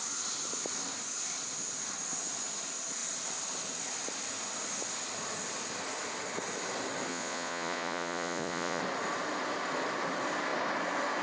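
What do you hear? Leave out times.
Rome Metro Line A MA300-series train pulling into an underground station. Its rumble grows louder as it approaches.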